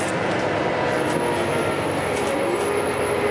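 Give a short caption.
Scania L94UB bus heard from inside the passenger saloon while under way.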